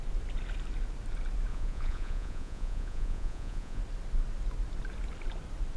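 River water sloshing and splashing right against a camera held at the surface during a swim, over a constant low rumble. The splashes come in patches about half a second in, around two seconds in and again around five seconds.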